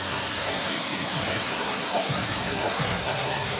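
Steady rush of running and splashing water from a water-park splash pad's fountains and jets, with faint voices of people in the background.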